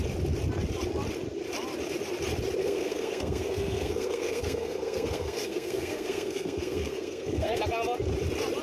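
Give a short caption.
Steady drone of Balinese kites' bow hummers (guangan) humming in the wind overhead, with gusts of wind buffeting the microphone.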